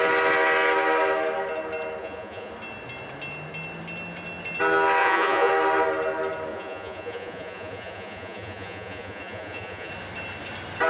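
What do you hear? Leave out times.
Amtrak GE P42DC diesel locomotive's multi-chime air horn sounding a long blast, a short blast and a long blast.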